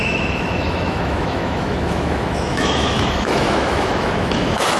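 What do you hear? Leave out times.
Doubles badminton in a large, echoing hall.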